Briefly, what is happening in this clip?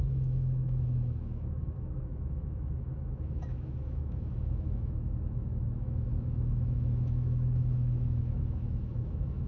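Car engine and tyre rumble heard from inside the cabin while driving on a snow-dusted road.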